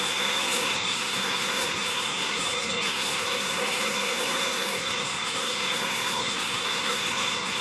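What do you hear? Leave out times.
Upright vacuum cleaner running steadily, its hose tool drawing air over a quilted comforter: a constant rush of air with a steady motor whine on top.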